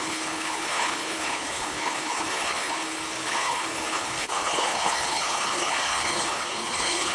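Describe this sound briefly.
Electric hand mixer running steadily, its twin beaters whisking eggs into a batter of creamed butter and brown sugar in a plastic bowl.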